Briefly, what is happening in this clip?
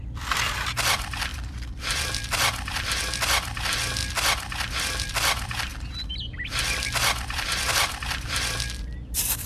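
A small metal trowel scraping and digging into hard, dry soil, breaking it into crumbly clods.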